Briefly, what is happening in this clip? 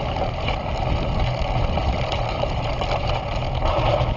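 Steady wind buffeting and tyre rumble from a cyclocross bike being ridden over grass and dirt, picked up by a camera mounted on the handlebars.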